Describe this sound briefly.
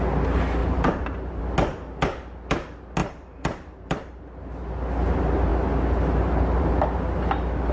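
Hammer blows on the U-joint yoke of a bush hog driveshaft, meant to drive out the stuck, heated bearing caps.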